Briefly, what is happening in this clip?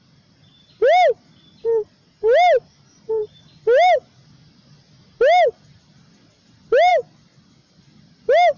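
Cuckoo-dove (uncal) lure-call recording.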